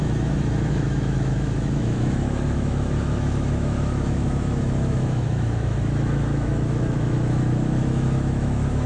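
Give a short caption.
Off-road vehicle engine running steadily at trail-riding speed on a dirt track, its pitch shifting a little as the throttle changes.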